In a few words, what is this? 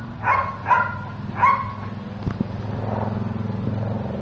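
dog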